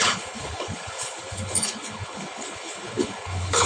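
Light clinks of a spoon against kitchen crockery: one about a quarter second in and a couple more near the end, with quiet in between.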